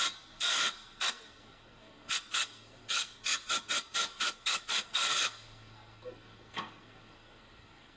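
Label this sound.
spray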